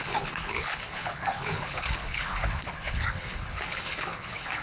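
Farmyard animal noise with pigs grunting, among scattered clicks and knocks; the low grunting is loudest around the middle.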